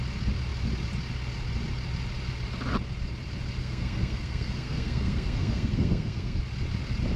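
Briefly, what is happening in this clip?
A high-rail box truck's engine idling steadily.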